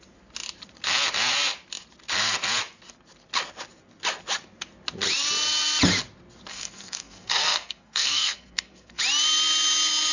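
Makita DDF456 18V cordless drill driver's motor run in a series of trigger pulls, short blips and longer runs up to about a second and a half. Each one spins up with a rising whine, holds a steady pitch and winds down. This is a test run with a freshly fitted armature and brushes, and the motor is running better.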